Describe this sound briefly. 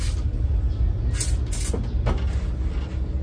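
Short sprays from a hand spray bottle, squeezed in quick runs of several strokes with pauses between, over a steady low hum.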